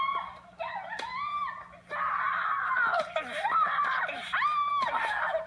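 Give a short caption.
A woman screaming and wailing in anguish.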